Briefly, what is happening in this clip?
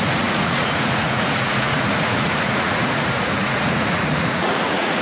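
Sea surf washing onto a beach: a steady rushing noise that swells and eases slowly.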